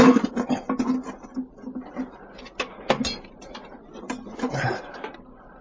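Irregular small clicks, knocks and rattles of scrap metal being handled, loudest right at the start and thinning out toward the end.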